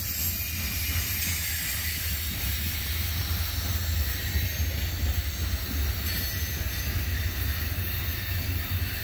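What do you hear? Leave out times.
Loaded coal hopper cars of a freight train rolling past: a steady low rumble of steel wheels on rail, with a continuous high-pitched wheel squeal.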